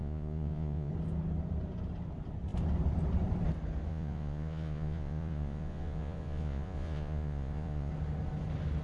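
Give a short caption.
Motorhome engine and road noise heard from inside the cab while driving: a steady low drone with an engine hum that shifts in pitch a couple of times.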